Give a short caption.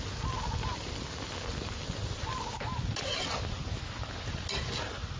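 A few sharp clinks of a metal spoon against a metal wok as chopped banana blossom salad is mixed, over a faint background hiss with a few short chirps.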